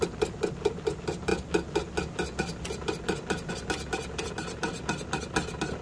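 Wire whisk stirring boiling birch syrup in a metal pot, clicking against the pot in a quick, even rhythm of about five or six strokes a second, over a steady low hum. The syrup is kept moving because it is now very high in sugar and would scorch if left still.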